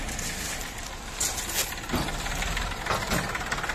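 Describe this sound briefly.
Diesel machinery running steadily while soil is dumped.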